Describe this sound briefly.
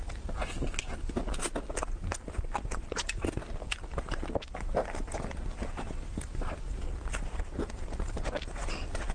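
Close-miked eating sounds of soft cream cake: a dense run of wet mouth clicks and smacks while chewing, with a plastic spoon scraping and digging through the cake.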